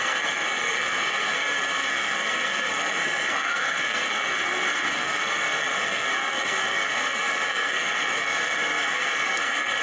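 A steady, even hiss of background noise, with a brief faint chirp about three and a half seconds in.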